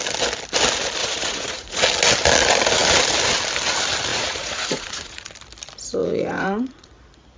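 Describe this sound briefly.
Packaging crinkling as it is handled and pulled off a white oval serving dish.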